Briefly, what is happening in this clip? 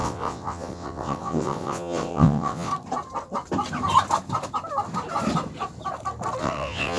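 A flock of hens clucking and calling almost without a break.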